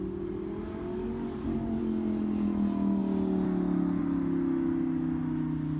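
An Audi R8's engine pulls past under acceleration. Its pitch climbs about a second in, and it is loudest midway before sinking slowly as the car goes by.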